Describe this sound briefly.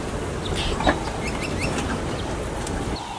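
African elephant feeding at a bush.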